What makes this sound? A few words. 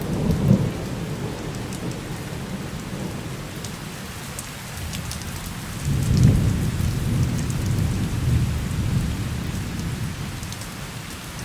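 thunderstorm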